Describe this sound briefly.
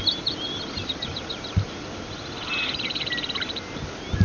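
Small songbirds singing faintly and repeatedly in open grassland.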